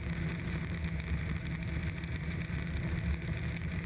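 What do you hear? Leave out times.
Dirt-track race car engine running steadily at speed, heard through a camera mounted on the car itself.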